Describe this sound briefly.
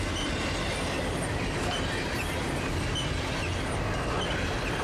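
Freight train of autorack cars rolling past close by: a steady loud rumble of steel wheels on rail, with wheels clicking over the track and occasional short wheel squeals.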